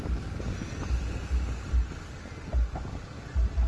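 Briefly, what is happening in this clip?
Wind buffeting the microphone over the noise of a moving vehicle.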